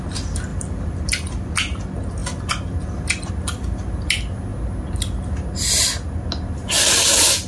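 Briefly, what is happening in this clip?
A person eating dry instant noodles close to the microphone: chewing and wet mouth smacks heard as many short sharp clicks.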